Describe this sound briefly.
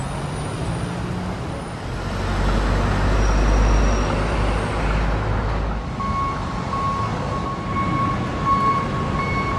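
Heavy construction machinery on a street works site: a diesel engine runs close by with a deep rumble.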